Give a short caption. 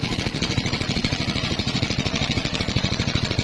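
Small engine running steadily at constant speed, driving a homemade circular-saw rig.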